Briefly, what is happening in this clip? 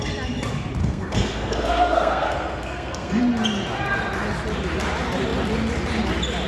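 Badminton racket hitting the shuttlecock.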